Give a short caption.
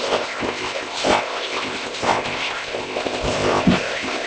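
Repeated splashing of shallow river water as a bamboo polo plunge-basket trap is thrust down into the water and lifted again, with sloshing from wading.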